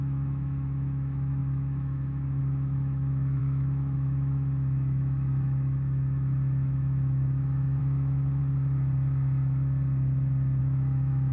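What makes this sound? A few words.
jet ski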